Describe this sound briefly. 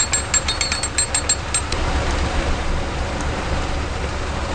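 Canal lock paddle gear being wound up with a windlass.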